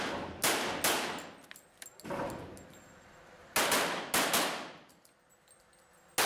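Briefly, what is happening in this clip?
Handgun shots fired in quick pairs and fast strings, about fifteen in four bursts with short pauses between. Each shot rings and echoes off the hard walls of an indoor range.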